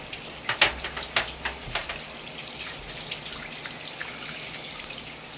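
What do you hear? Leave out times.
Wet, slippery clicks and squelches of hands pressing and stroking a slimy whole pike conger along a wooden cutting board.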